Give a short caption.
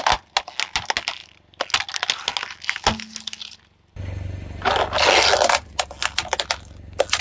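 Car tyre rolling over and crushing silicone pop-it fidget toys.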